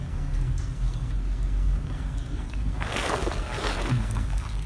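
Shallow floodwater swishing and splashing as someone wades through it, loudest for about a second near the three-second mark, over a low steady rumble.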